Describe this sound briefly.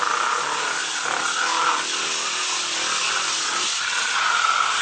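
Corded angle grinders fitted with sanding discs running steadily against peeling pool plaster: a continuous motor whine over the rasp of the disc grinding the surface.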